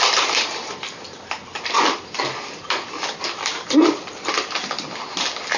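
Crinkling of a chip bag at the start, then scattered small mouth and chewing clicks. About three and a half seconds in there is a short, loud throat sound, whimper-like, from someone eating the hot rolled tortilla chips.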